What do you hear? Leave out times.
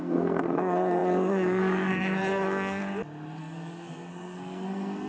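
Renault Clio Sport rally car's engine running hard at high revs.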